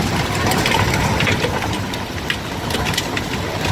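Hailstorm with heavy rain: a steady hiss dotted with many sharp clicks as hailstones strike the wooden deck and ground.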